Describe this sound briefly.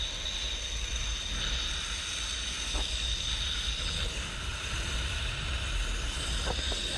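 Zip-line trolley's pulley wheels running along the steel cable with a steady high-pitched whine, over a low rush of wind buffeting the microphone.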